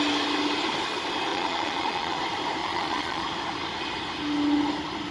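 Conventional EMU local train running away down the track, its rumble and wheel noise fading slowly as it recedes. A short steady low tone sounds twice, faintly near the start and louder about four and a half seconds in.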